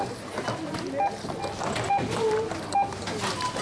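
Supermarket checkout barcode scanner beeping as items are scanned through: four short single-pitch beeps, roughly one a second, over low store murmur.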